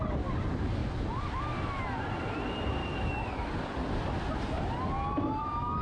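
A Zierer jet-ski water ride boat churning through its pool, with a loud, steady rush of water and wind. Several high squeals rise and fall over it, most in the first half and again near the end.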